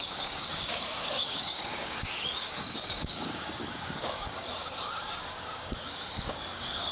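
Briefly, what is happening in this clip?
A pack of electric RC racing trucks running on a dirt track: motor and gear whines rising and falling as the drivers go on and off the throttle, with sharp knocks from trucks landing jumps and striking the track.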